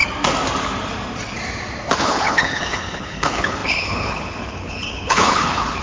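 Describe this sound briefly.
Badminton rally.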